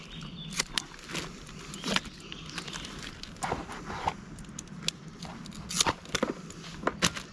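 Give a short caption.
Handling noise from a coiled rubber-jacketed 30 amp extension cord being unwrapped: irregular clicks and taps with some rustling.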